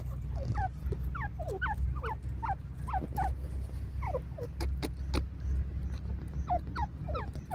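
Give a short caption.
Grey francolin giving many soft, short squeaky notes at an irregular pace while it feeds. Light clicks of scratching and pecking in dry soil run between them.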